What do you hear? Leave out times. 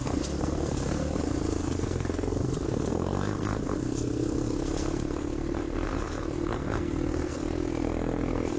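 Honda 400EX quad's single-cylinder four-stroke engine running under changing throttle, its pitch rising and falling. Knocks and clatter come from the machine bouncing over rocks.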